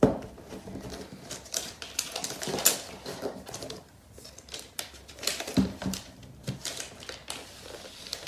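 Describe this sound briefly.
Unboxing handling noises: paper and plastic packaging rustling and tearing, with scattered irregular clicks and taps from the box and laptop being handled.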